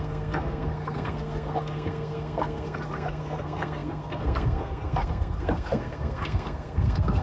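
Water lapping and trickling against the wooden hull of an Ilur sailing dinghy under way, in many small irregular splashes. A faint steady hum stops about four seconds in, and a low rumble grows louder after that.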